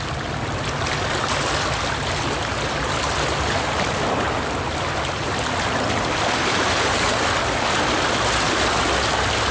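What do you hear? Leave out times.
Small choppy lake waves lapping and splashing against a rocky shoreline: a steady wash that swells again and again as each wave breaks on the rocks.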